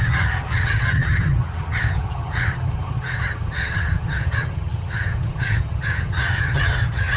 Soundscapes > Nature
Crows screaming at released Great-horn owl 12/06/2024
Crows screaming and attacking released great horn owl
farm, crows